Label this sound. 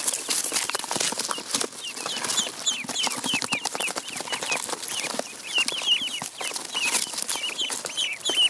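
duckling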